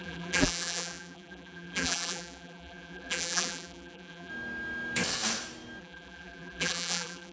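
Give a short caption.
Wire-feed welder laying short tack welds on the steel door skin.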